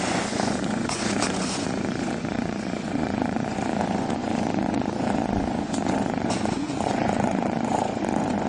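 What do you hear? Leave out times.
A cat purring steadily.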